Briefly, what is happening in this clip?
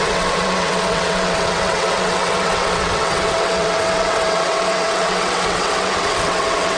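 Rubber-tyred box-girder transporter running, a steady mechanical drone with a low hum and a few faint steady whines above it.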